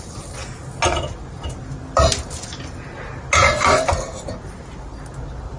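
A silicone spatula scraping and knocking against a non-stick cooking pot: a light knock, then a sharp one near the middle, then a quick cluster of two or three knocks.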